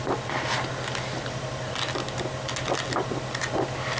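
Pages of a designer paper pad being leafed through by hand: faint, scattered ticks and flicks of paper sheets, over a low steady hum.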